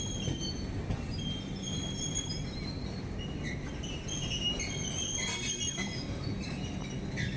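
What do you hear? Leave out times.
A train running on rails, heard from on board: a steady rumble of wheels with many short, high squeals of wheel on rail.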